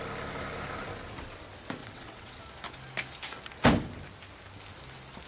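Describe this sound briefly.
A car engine running amid the patter of rain.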